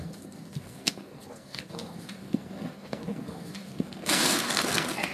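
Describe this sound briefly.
Plastic bag rustling and crinkling, with small clicks and knocks of things being handled.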